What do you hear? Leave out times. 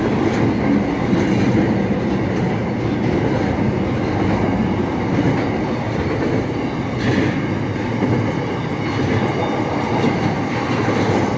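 Container freight train of loaded flat wagons rolling past close by: a steady rumble of wheels on rails with many small irregular clicks, unbroken throughout.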